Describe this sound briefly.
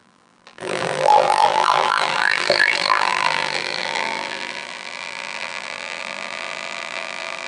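Capsule coffee machine starting to brew a large cup.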